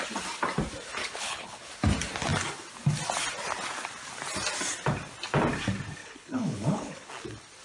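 Footsteps on old wooden stairs: a few separate knocks and thuds spread through, with a short wavering pitched sound, like a creak or groan, about three-quarters of the way through.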